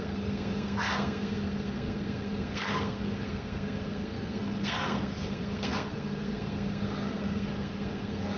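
A man's sharp, forceful exhales from the effort of doing burpees, four short puffs at uneven intervals, over a steady low hum.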